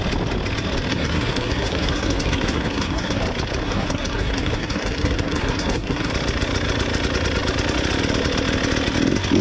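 Two-stroke 300 cc enduro motorcycle engine running at a steady, moderate throttle while being ridden, its note holding even with no big revs.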